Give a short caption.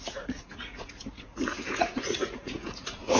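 Close-up eating sounds.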